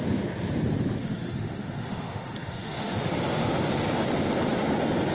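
Sea surf breaking and washing up over a pebble beach, a steady rush that grows louder in the second half as a wave runs in.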